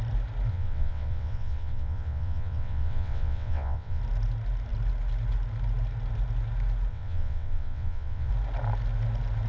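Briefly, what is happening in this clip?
Porsche 997's flat-six engine running at a steady pace, heard from inside the cabin as a deep, constant drone mixed with tyre and road rumble on a wet road.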